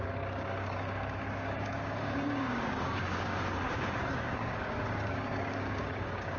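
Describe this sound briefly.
Golf cart driving along a rutted dirt trail, its motor running with a steady low hum.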